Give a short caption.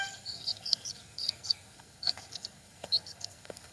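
Baby chick peeping over and over in short high chirps, with a few sharp clicks.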